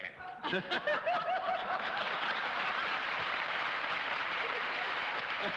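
Studio audience laughing, which after about a second and a half settles into steady applause mixed with laughter.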